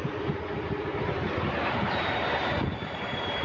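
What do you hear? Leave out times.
Grove GMK5130 mobile crane's machinery running as a loud, even mechanical noise with a steady drone while the carrier's suspension is being lowered.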